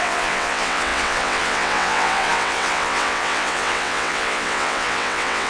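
A large theatre audience applauding steadily, a dense, even clapping.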